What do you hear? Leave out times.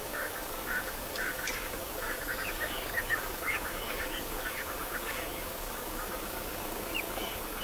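Wild birds calling in the bush: clusters of short chirps come and go.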